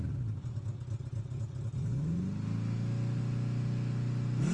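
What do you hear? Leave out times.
1985 Honda Gold Wing GL1200's flat-four engine running through a MAC aftermarket exhaust: idling steadily.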